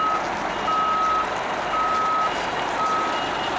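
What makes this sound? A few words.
bus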